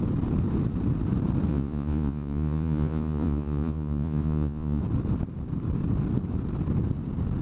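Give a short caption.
Steady wind rush mixed with the running of a BMW R1100RS boxer-twin motorcycle riding along at an even speed.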